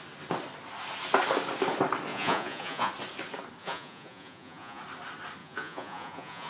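Large folded paper maps being handled and shuffled: irregular paper rustling and sliding with a few light taps, busiest in the first few seconds and lighter after.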